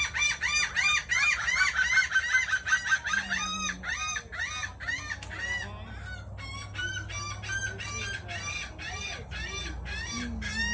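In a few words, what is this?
bird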